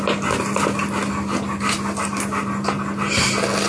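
A Labrador panting steadily, out of breath from a walk, over a steady low hum.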